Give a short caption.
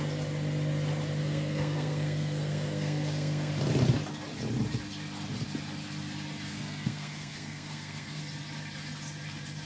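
Candy front-loading washing machine with its drum turning fast, motor humming steadily.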